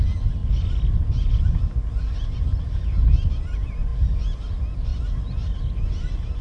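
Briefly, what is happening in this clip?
Many birds chirping and calling, with short, quick calls overlapping throughout, over a low steady rumbling noise.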